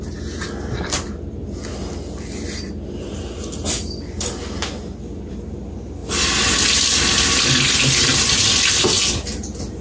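Water running from a tap for about three seconds, switched on suddenly and shut off. Earlier, a few light knocks as the silicone mold is handled and set down.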